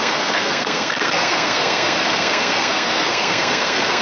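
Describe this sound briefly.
Steady rush of a valley stream.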